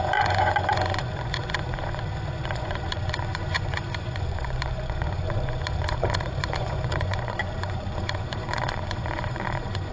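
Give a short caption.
Small fishing boat's motor running steadily with a low hum as the boat moves slowly along.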